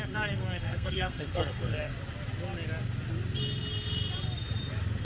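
Motorcycle engine idling steadily, with a brief high-pitched steady tone about two-thirds of the way through.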